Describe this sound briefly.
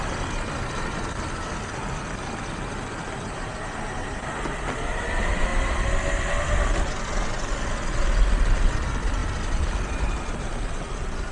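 Electric mountainboard riding over brick pavers: the steel helical reduction gears whine, rising and falling in pitch with speed, over the steady rumble of the wheels on the paving.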